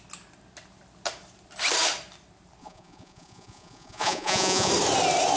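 Milwaukee 18V cordless drill with a 5/16-inch wood bit boring into a wooden 4x4. About four seconds in, the motor whine rises as the bit chews through the wood for about a second and a half, then stops just before the end, after a short burst of sound about two seconds in.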